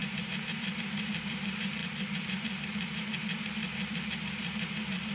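Small motor running with a steady hum and a fast, even pulse; one sharp click at the very end.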